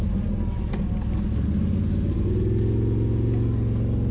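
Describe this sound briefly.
Can-Am Renegade 800 ATV's V-twin engine running hard on a trail ride, revs stepping up and down with the throttle.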